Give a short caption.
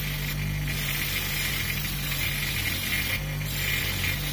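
Bench grinder running with a wire wheel, a steel adjustable spanner held against the spinning wire brush to clean off rust and old paint. A steady motor hum carries a high scratching hiss that drops away briefly several times as the spanner is moved on the brush.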